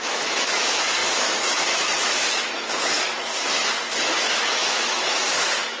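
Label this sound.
glass scraping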